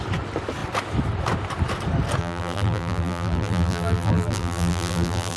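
Background voices and bustle of a busy shop, with a few sharp clicks and rustles from a plastic socket board and its cardboard box being handled.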